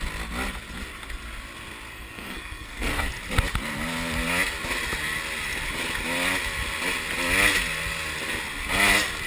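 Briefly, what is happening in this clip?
Two-stroke enduro motorcycle engine, a 300cc trail bike, revving up and down again and again as it is ridden along a trail, heard from on the bike.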